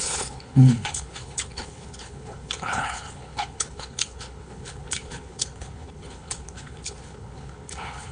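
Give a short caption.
Metal spoon and fork clinking and scraping against a ceramic bowl of ramyun, with noodles slurped and chewed several times.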